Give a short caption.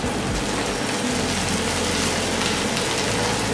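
Chopped okra sizzling steadily as it fries in hot coconut oil in a pan.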